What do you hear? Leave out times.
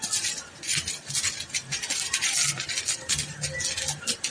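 Stick arc welding with a welding rod on a steel tent-frame joint: the arc crackles irregularly in two runs.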